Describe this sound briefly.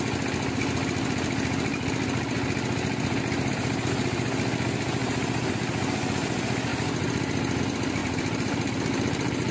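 Vertical band sawmill running steadily, its blade cutting lengthwise through a log: a continuous mechanical drone.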